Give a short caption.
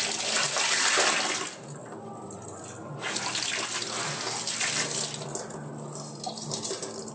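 Water splashing and sloshing as clothes are rinsed and wrung by hand in plastic tubs.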